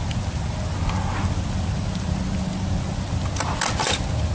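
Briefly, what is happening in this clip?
Sharp metallic clicks from the bolt-action 6mm Creedmoor rifle.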